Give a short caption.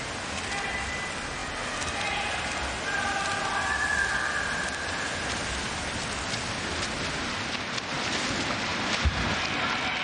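Water splashing steadily from swimmers racing freestyle.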